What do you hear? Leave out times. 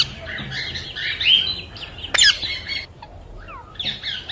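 Parrots squawking and chirping in many short, rapid calls.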